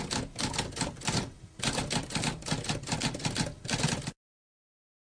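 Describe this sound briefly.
Typewriter keys clacking in rapid succession.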